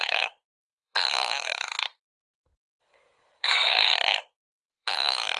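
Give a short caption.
Frilled-necked lizard hissing.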